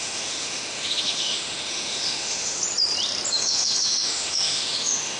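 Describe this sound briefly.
Small songbirds chirping and trilling with short, quick repeated notes.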